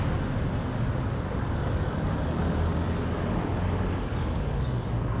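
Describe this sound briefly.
Steady city road traffic from cars, vans and motorcycles driving through a busy intersection, a continuous low rumble of engines and tyres.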